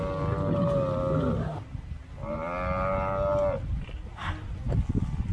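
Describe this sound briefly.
African buffalo bawling.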